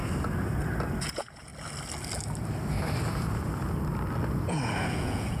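Wind rumbling on the microphone over water lapping at the boat, with a sharp splash about a second in as a largemouth bass is dropped back into the lake.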